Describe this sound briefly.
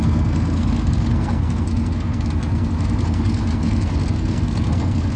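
Bristol K5G double-decker bus's Gardner five-cylinder diesel engine running steadily as the bus drives along, heard from inside the bus as a loud, deep engine note with road and body noise.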